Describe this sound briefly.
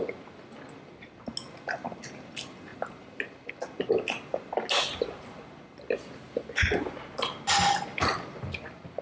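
Close-up chewing and mouth sounds of people eating soft Indian sweets and spoonfuls of a milky dessert, heard as many short, irregular smacks and clicks.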